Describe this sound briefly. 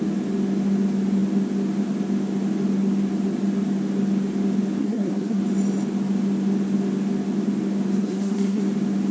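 Steady low mechanical hum with a constant pitch, as from a motor or fan running, with a few faint ticks.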